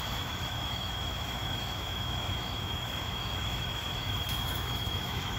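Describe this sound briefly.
Crickets trilling in one steady, unbroken high-pitched note.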